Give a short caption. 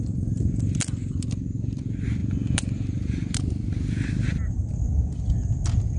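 Small fire of dry twig kindling catching and crackling, with a handful of sharp, separate snaps.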